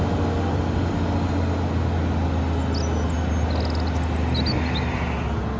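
Eight-wheel tipper truck's diesel engine running steadily while the hydraulic ram raises the tipper body. A few birds chirp around the middle.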